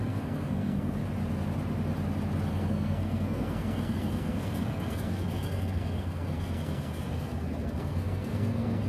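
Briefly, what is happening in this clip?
Scania DC09 five-cylinder inline diesel of a Scania K250UB city bus, heard inside the cabin near the rear, running steadily as the bus drives.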